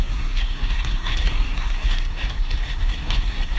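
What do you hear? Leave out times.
Motorcycle running steadily at cruising speed, its engine mixed with heavy, steady wind rumble on the helmet-mounted microphone.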